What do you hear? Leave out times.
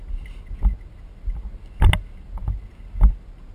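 A climber's boots stepping along a granite ridge.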